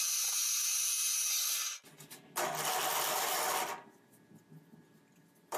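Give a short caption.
Workshop handling of steel parts.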